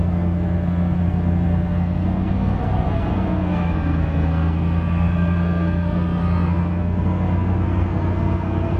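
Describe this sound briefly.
Ford F700 truck's 7.0L V8 gas engine running steadily.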